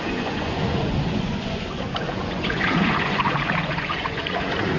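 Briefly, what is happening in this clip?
Water running and trickling along a stainless-steel water-play trough, fed by a pipe spout.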